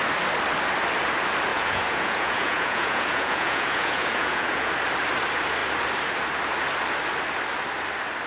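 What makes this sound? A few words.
geyser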